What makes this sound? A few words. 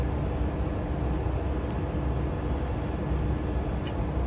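engine room machinery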